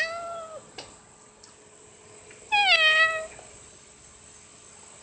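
Domestic cat meowing twice, each meow under a second long and dropping in pitch, the second about three seconds after the first.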